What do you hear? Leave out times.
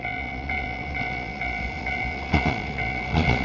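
Nankai 9000 series electric train pulling into a station: wheels clacking steadily over the rail joints, loudest as it draws alongside, with a motor whine falling in pitch as it brakes to a stop.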